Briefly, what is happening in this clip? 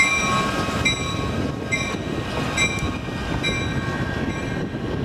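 Union Pacific diesel locomotive moving slowly along the track, its engine running.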